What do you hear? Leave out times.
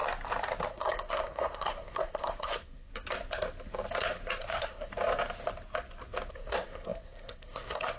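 Flathead screwdriver turning the deep-set screws in a Hoover Jovis Cyclean handheld vacuum's plastic casing: irregular small clicks and scrapes of the blade working in the screw heads against the plastic.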